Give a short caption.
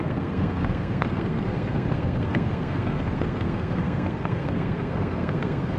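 River in spring ice drift: a steady noise of moving water, with faint scattered ticks.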